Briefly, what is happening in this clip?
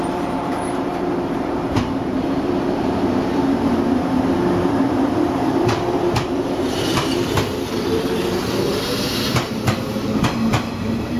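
A Shinano Railway 115 series electric train stands at the platform with a steady hum from its onboard equipment.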